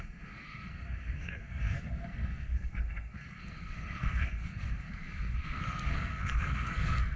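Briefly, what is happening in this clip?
Skis hissing through deep powder snow, with wind buffeting the microphone in a low rumble.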